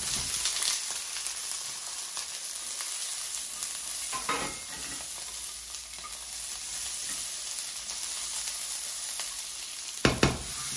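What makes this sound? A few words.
frying food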